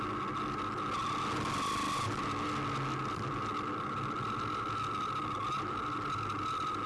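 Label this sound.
motorcycle engine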